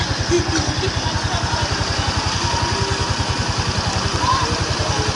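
An engine running steadily at idle off-camera, a fast, even low throb that does not change.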